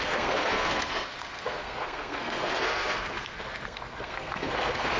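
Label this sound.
boat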